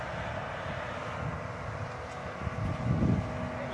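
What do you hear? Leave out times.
A police SUV driving up the street and pulling in, giving a steady engine and tyre noise.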